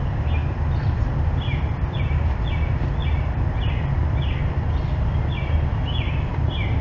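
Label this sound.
bird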